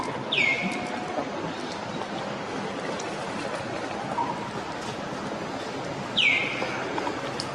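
Two short, sharp bird chirps, each sweeping downward in pitch, the first about half a second in and the second about six seconds later, over a steady outdoor background hiss.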